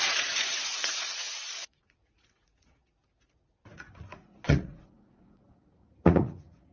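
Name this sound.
sizzling oil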